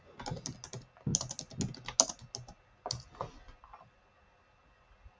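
Typing on a computer keyboard: a quick, irregular run of keystrokes for about four seconds, then it stops.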